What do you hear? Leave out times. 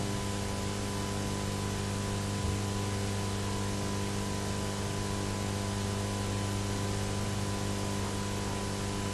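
Steady electrical hum with several fixed tones, the strongest low, over a constant hiss: background noise of the recording with nothing else happening.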